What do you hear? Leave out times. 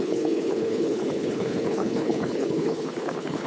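Restored three-phase electric motor running with a steady electrical hum.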